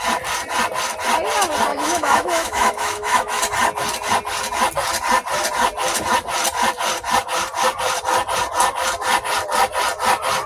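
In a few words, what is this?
hand saw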